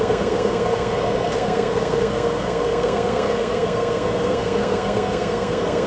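Steady mechanical drone with an even rushing noise from the furnace-room machinery, running unchanged while molten silver is poured into an ingot mold.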